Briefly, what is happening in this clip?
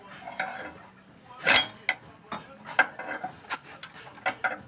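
Socket ratchet clicking as the bolts on a car's suspension arm are tightened after new bushings are fitted.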